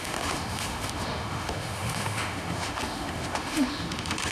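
Light handling noises and scattered small clicks, then a short burst of crinkling plastic near the end as the zip bag of cotton swabs is handled.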